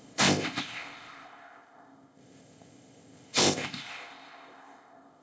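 Two suppressed rifle shots about three seconds apart from a Ruger American Alaskan in .338 Win Mag fitted with a Banish 338 suppressor, each sharp report followed by a fading echo.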